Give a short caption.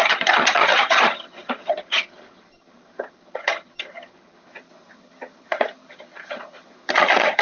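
Kitchen knife blade scraping quickly over the side of a plastic bucket, shaving off the melted burrs around holes burned through it with a hot wire.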